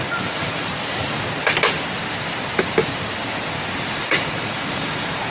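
Machete blade striking the ground and stones: five sharp knocks, in a close pair, another pair, then a single one, over a steady low hiss.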